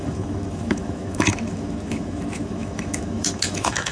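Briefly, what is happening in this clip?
Cockatiel's beak clicking and tapping on a small plastic seed-dispenser toy and loose seeds. There are a few scattered clicks.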